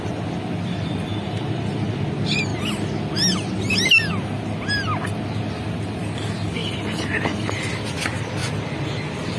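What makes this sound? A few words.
kitten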